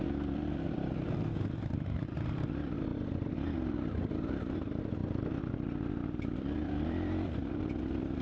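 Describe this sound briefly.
Dirt bike engine running at a fairly even throttle while the bike is ridden along a trail, heard up close from on board the bike.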